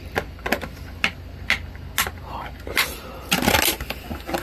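A dozen or so sharp clicks and taps of hard objects being handled, at uneven intervals, with a quick cluster of louder clicks about three and a half seconds in.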